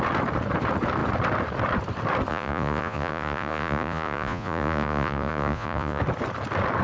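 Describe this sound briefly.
Wind rushing and buffeting against a phone microphone from a moving vehicle, over the vehicle's road noise, rising and falling in irregular gusts.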